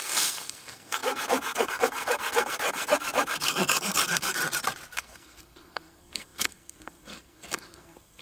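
Hand saw cutting through a wooden branch in rapid, even back-and-forth strokes, stopping about four and a half seconds in. After that come a few scattered sharp clicks and taps as a knife cuts into a small stick.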